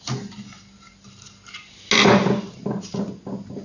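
Small clicks from a Phillips screwdriver and the plastic body of a circular saw being handled at its battery cover, then a sudden louder clatter about two seconds in that fades out within about a second.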